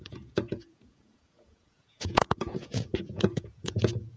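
A woman talking in short phrases, with a pause of about a second near the middle.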